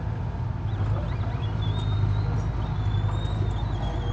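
Komatsu mini crawler bulldozer's diesel engine running steadily under load as it pushes soil, with faint clicks from the tracks. High thin wavering bird calls sound over it about halfway through and again near the end.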